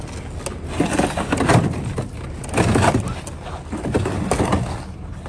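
Large blocks of ice scraping and grinding as they are shoved across the snowy wooden bed of a truck, in three pushes a second or so apart.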